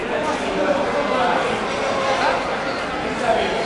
Madrid, Plaza Mayor - fighting couples
two couples arguing among another. they looked really furious, man nervously checking their cell phones while being bashed with purses by the women. unclear what was going on. seem each of them was in their own reality.